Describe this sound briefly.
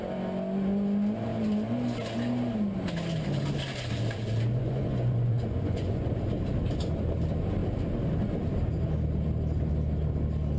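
Rallycross Ford Sierra's engine heard from inside the cabin.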